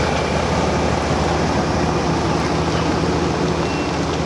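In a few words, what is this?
diesel engine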